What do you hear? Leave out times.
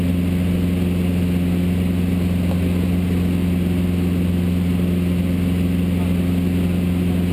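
Steady drone of a single-engine light plane's piston engine and propeller in cruise, heard from inside the cabin, holding one even pitch with no change in power.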